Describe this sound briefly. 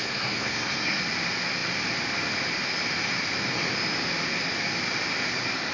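Disk bell electrostatic paint spraying system running in its spray booth: a steady, loud rushing hiss with faint high whining tones.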